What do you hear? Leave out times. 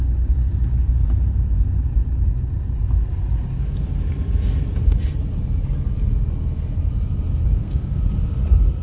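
Car driving along a road, heard from inside the cabin: a steady low rumble of engine and tyres.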